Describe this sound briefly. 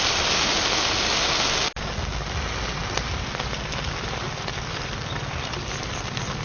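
Charcoal fire crackling under a whole duck roasting on a spit.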